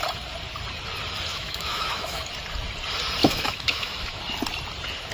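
Shallow muddy pond water sloshing and splashing as a person wades and gropes through the mud by hand, with a couple of short sharp splashes about three and four and a half seconds in.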